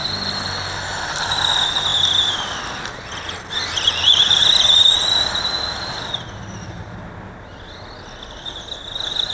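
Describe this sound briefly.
Dromida DB4.18 electric RC buggy running in repeated bursts, its motor and drivetrain giving a high-pitched squealing whine that rises and falls in pitch and loudness, with hiss from the tyres scrabbling on dirt and gravel.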